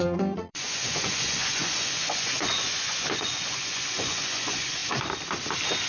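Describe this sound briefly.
Food sizzling as it is stir-fried in a cast-iron frying pan over a wood fire, with a steady hiss and a wooden spatula knocking and scraping against the pan now and then.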